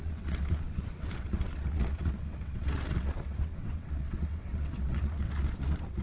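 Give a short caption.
Low, steady engine and tyre rumble heard from inside a vehicle's cabin as it drives along a bumpy dirt road, with occasional knocks and rattles from the bumps.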